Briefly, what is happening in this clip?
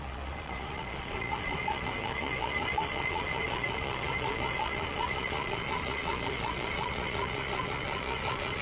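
Milling machine spindle running while a boring bar takes a heavier cut in the steel small end of a Mopar 440 connecting rod.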